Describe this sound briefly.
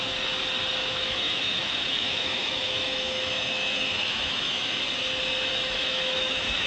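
Parkside PNTSA 20 Li A1 20 V cordless wet and dry vacuum running steadily with a constant whine and airy hiss as its nozzle sucks water off plastic sheeting.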